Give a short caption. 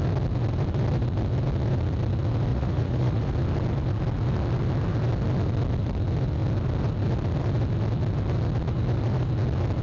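Steady, loud, low rumbling noise that barely changes in level.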